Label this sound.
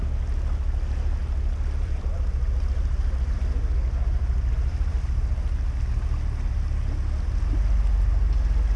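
river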